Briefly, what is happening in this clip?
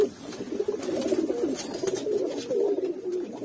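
Several domestic high-flyer pigeons cooing, a dense, continuous overlap of low coos.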